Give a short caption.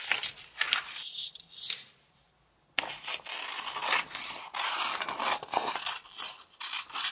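Paper and plastic sheets rustling and crinkling as they are handled in short bursts, with a few sharp clicks from a ring-bound planner's metal binder rings.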